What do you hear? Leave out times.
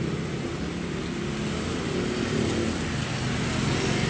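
Road traffic on a wet street.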